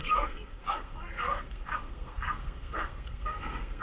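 Sled dogs barking and yipping in short repeated calls, about two a second, as the team is called off with a shout of "Hike!" and starts to run: the dogs are eager to go.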